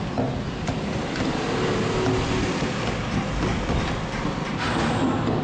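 Long metal ladle scraping and clinking against a steel pot, giving short sharp clicks, over a steady background rumble.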